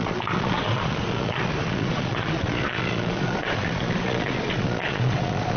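About ten faint, irregular clicks and ticks of a screwdriver working against the plastic handle of an electric mosquito-swatter racket as it is taken apart.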